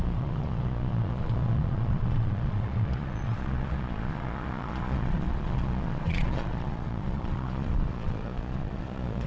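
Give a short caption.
Riding noise of a bicycle on an asphalt bike path: a steady rumble and hum, with traffic on the road alongside swelling and fading.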